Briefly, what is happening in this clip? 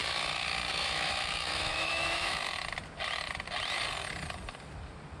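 Electric fillet knife running, its reciprocating blades buzzing as they cut through a fish fillet.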